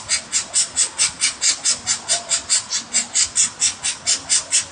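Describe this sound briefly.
Golden-tailed woodpecker nestlings begging at the nest hole.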